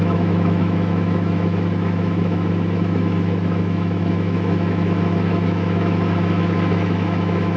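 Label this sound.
microwave oven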